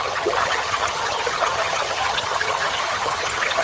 Zhonggua River, 埔里鎮成功里 - Brook
Brook, small stream
Zoom H2n Spatial audio